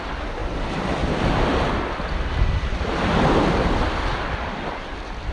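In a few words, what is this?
waves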